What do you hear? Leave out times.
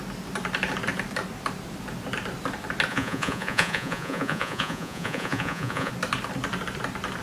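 Typing on a Keydous NJ68 mechanical keyboard fitted with lubed and filmed Gateron Milky Yellow linear switches in black bottom housings.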